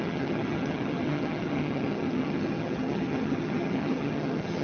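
Steady cabin noise of a WestJet Boeing 737 jet airliner descending on approach: the engines and the airflow over the fuselage make an even low roar, heard from inside the passenger cabin.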